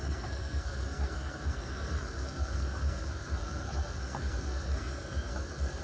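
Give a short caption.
Chicken soup boiling hard in a stainless steel stockpot: a steady low bubbling with occasional faint ticks.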